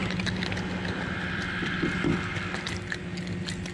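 Boat motor running at idle: a steady low hum, with small clicks and a soft knock about two seconds in.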